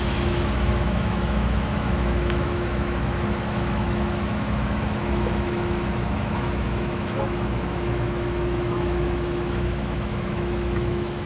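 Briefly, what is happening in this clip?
Steady engine drone with a low rumble and a held humming tone that briefly drops out several times.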